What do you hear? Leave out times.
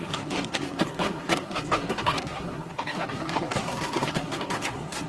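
Mini excavator tearing down a brick house: its engine runs steadily under a dense, irregular run of cracking, snapping and crunching as wood framing and brick break and fall.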